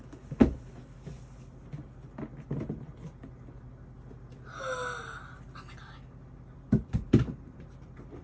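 Rigid cardboard gift box being handled and opened by hand: a knock about half a second in, the fitted lid being slid up off the base partway through, and a few sharp knocks near the end as the lid is set aside.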